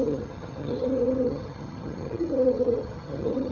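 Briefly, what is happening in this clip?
A flock of pigeons cooing.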